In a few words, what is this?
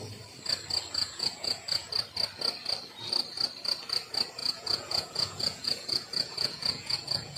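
insect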